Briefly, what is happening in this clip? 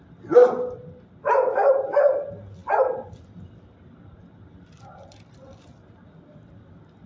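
Dog barking in short, sharp barks.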